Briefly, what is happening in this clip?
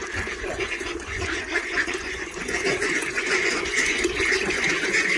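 Running water, with poultry calling over it.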